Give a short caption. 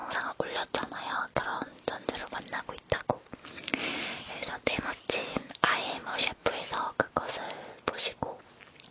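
A woman whispering in Korean close to the microphones, her soft talk broken by many small crisp clicks and short pauses.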